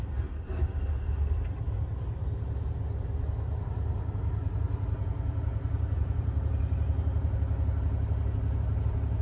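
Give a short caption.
Semi-truck diesel engine and road noise heard from inside the cab while driving, a steady low drone.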